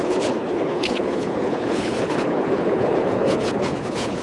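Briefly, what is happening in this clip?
Sea water sloshing and lapping against the pier, a steady rush, with scattered small clicks and taps from fish being cleaned by hand.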